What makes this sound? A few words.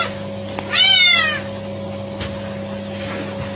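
cat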